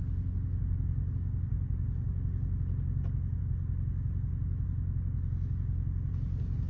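Straight-piped Dodge Charger R/T's HEMI V8 running steadily, an even deep rumble heard from inside the cabin.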